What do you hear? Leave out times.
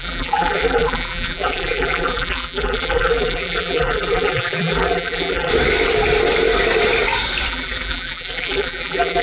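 Cold water running from a tap into a bathroom sink while a man splashes it onto his face to rinse.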